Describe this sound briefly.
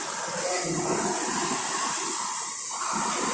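Concept2 indoor rowing machine's air flywheel whooshing as it is rowed, the rush swelling with each drive stroke.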